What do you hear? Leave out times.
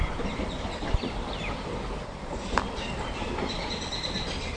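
Birds chirping in short rising calls.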